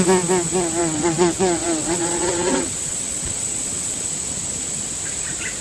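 Wingbeat buzz of a hover fly, a wasp-mimicking flower fly, flying close around. The pitch wavers up and down as it darts about, fading, then cuts off suddenly about three seconds in.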